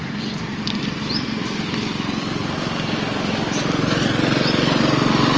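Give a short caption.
An engine running and growing steadily louder, with a few faint short high chirps.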